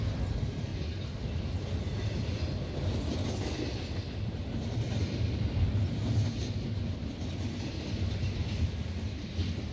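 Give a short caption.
Double-stack intermodal freight train's loaded well cars rolling past close by: a steady, loud rumble of steel wheels on the rails with clattering over the rail joints.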